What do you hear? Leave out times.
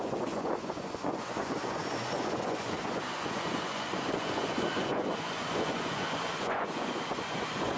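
Diesel railcar running along the track, heard from its open-air deck: a steady rush of wheels on rail and passing air.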